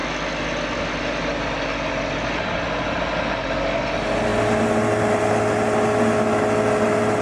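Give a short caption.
Tractor diesel engines running in the field.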